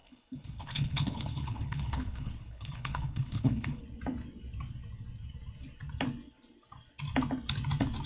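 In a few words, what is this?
keyboard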